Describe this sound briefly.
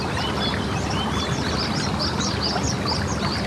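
Sai River babbling as shallow water flows over a gravel and stone riffle, a steady rushing murmur.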